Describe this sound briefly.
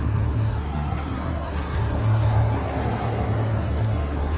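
Motorcycle engine running at low speed with road and wind noise.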